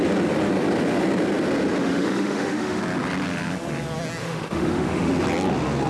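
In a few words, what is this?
dirt bike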